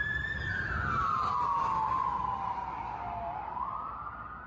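Emergency vehicle siren in a slow wail: one tone holds, slides down over about three seconds, then rises again, growing steadily fainter.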